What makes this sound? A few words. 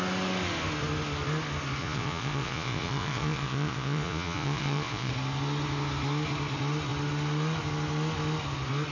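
snowmobile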